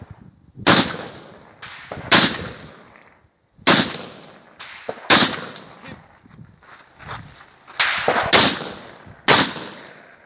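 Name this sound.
gun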